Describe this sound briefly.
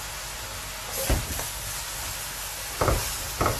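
Leafy greens sizzling as they stir-fry in a hot wok, with the scrape and knock of a wooden spatula turning them.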